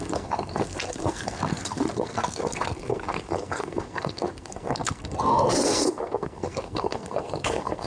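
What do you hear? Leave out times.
Close-miked wet chewing of seafood jjajangmyeon, noodles in black bean sauce, with many small sticky mouth clicks.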